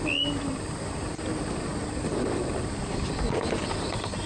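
Outdoor ambience with a steady high hiss; a single short rising chirp sounds near the start, and a cluster of sharp clicks and knocks comes about three and a half seconds in.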